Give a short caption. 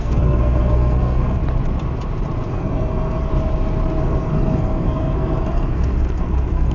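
A car driving on a highway, heard from inside the cabin: a steady low rumble of engine and tyres on the road, with a faint whine that drifts slowly up in pitch a couple of times.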